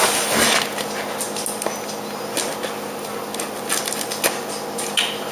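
Kitchen knife cutting open a cardboard mailing box: a thump at the start as the box is set on the counter, then scratchy slicing and scraping through the tape and cardboard, with a few small clicks.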